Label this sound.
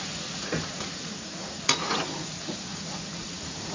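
deep frying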